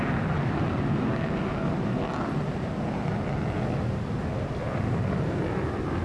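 Steady low rumbling noise with no clear tones or beats.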